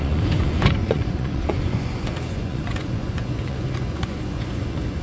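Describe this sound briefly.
Plastic coolant expansion tank of a BMW E90 335i being wiggled loose and pulled out of the engine bay: a handful of sharp plastic clicks and knocks.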